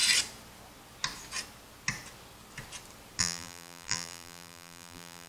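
Metal fork clicking and tapping against a plate as it picks up green beans: about six sharp, irregularly spaced clicks, with a short noisy rustle at the start.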